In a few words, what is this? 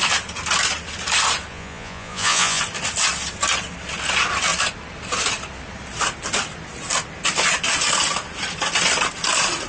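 trowel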